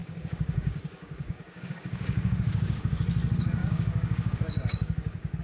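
A small engine running with a low, rapid, even pulsing; it weakens about a second in, then comes back stronger.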